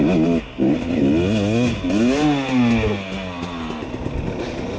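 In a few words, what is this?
motorcycle engine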